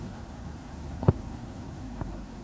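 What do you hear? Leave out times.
Surface noise of an old newsreel film soundtrack: faint hiss and a low pulsing hum.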